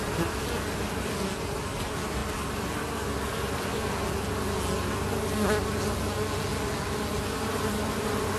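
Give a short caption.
Honeybees buzzing in flight at a hive entrance, many at once, as foragers come and go: a steady, dense drone.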